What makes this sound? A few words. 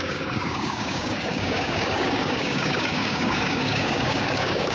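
running water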